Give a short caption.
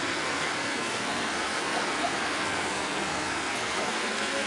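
Breaking ocean surf.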